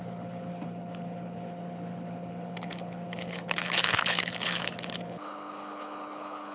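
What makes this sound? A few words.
plastic container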